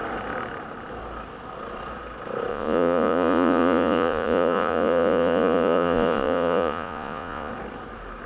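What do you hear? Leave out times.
Dirt bike engine heard on board while riding a dirt track.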